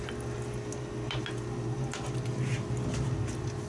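Red chile sauce draining through a plastic mesh strainer into a pot of broth: a few scattered soft drips and ticks over a low steady hum.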